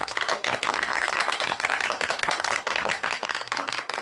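Applause: many hands clapping, starting abruptly and thinning out toward the end.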